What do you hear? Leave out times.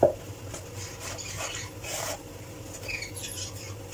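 Hands kneading soft dough in a glass bowl: faint, scattered squishing and rustling.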